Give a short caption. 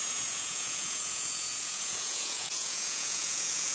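Angle grinder with an abrasive cutting disc slicing a lengthwise slot in a steel pipe.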